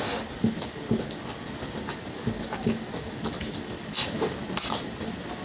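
Close-miked eating by hand: chewing and mouth sounds with scattered short wet clicks and smacks, the two loudest about four and five seconds in, along with fingers working rice on a plate.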